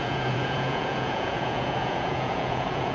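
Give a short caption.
Electric light rail trains in a station.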